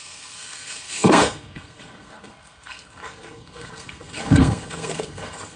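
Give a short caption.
Hand tools clanking in a metal toolbox as they are rummaged through.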